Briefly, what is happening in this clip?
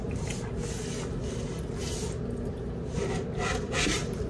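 Soft wet squelching of a hand rubbing marinade into a whole raw chicken in a stainless steel bowl.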